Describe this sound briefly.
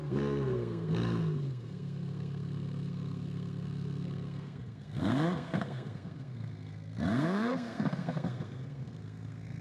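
Supercar engines revved hard from idle in sharp, repeated blips that rise and fall quickly, with steady idling between the bursts. First an Audi R8 V10 Plus's V10, later a Ferrari 360 Spider's V8.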